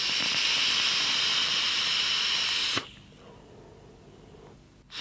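Eclipse single-coil rebuildable tank atomizer, fired at 70 watts on a 0.2 ohm coil: a steady airy hiss as vapour is drawn through it for about three seconds. Then a faint exhale, and a second, shorter draw starts near the end. The wick keeps up at this wattage and the coil is not drying out.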